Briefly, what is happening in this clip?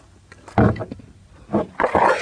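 Irregular knocks, clicks and scraping rustles close to the microphone.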